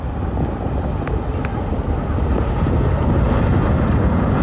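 Boeing 737 MAX 8 jet rumbling down the runway just after touchdown, its CFM LEAP-1B engines growing louder through the second half as reverse thrust spools up.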